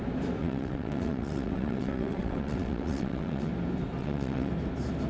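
Steady road noise heard inside the cabin of a moving car: a continuous low rumble of tyres and engine.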